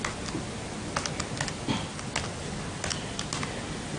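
Calculator keys pressed one after another: faint, irregularly spaced clicks as answers are tapped in.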